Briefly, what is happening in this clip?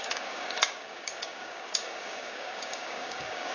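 Hand tools on a 6.0L Powerstroke fuel injector: a vise grip holding a T15 Torx bit and a screwdriver work the small top screws loose. There are light metal clicks and ticks.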